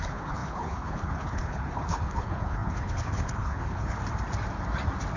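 A hen clucking softly a few times over a steady low rumble, with a couple of sharp taps near the end.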